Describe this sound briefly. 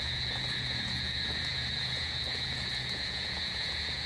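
Night chorus of calling frogs, with insects, a steady unbroken din that never lets up, with a few faint clicks scattered through it.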